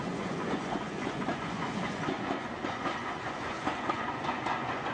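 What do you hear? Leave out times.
Steam-hauled passenger train passing close by.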